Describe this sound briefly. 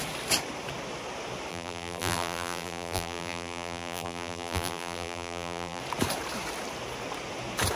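Irregular thuds and scrapes of a hoe and shovel digging wet earth, with dirt slopping into shallow water, over the steady rush of a stream.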